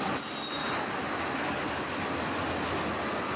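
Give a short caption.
Freight train rolling past, a steady loud rumble of cars on the rails, with brief high wheel squeals several times.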